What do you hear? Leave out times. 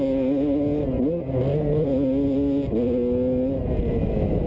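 Motocross dirt bike engine heard from on board, revving hard: its pitch climbs and drops again and again as the rider accelerates, shifts and rolls off the throttle.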